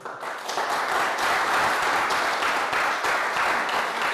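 Audience applauding: many hands clapping, building over the first second into a dense, steady applause that cuts off suddenly at the end.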